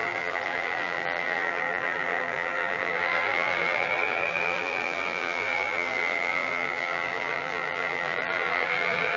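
Barge and boat diesel engines running, with a high whine that drifts slowly in pitch and climbs near the end.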